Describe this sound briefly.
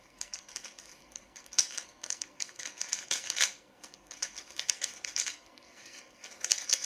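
A 3x3 speedcube turned very fast.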